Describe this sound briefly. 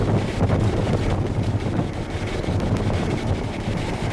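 Violent tornado winds buffeting a moving vehicle, heard from inside the cab as a loud, steady rushing rumble. A few sharp ticks come from dust and grit striking the body.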